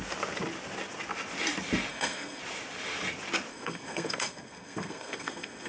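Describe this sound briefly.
Braided nylon mason's line being wrapped around a wooden dogsled stanchion joint and pulled tight by hand: scattered clicks, taps and rustles of line and fingers against the wood.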